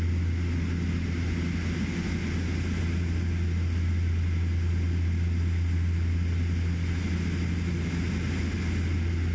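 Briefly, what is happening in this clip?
Loud, steady low drone of a de Havilland Canada DHC-6 Twin Otter's twin turboprop engines and propellers in flight, heard from inside the cabin.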